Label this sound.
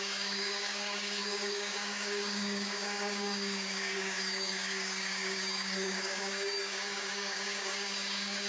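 orbital sander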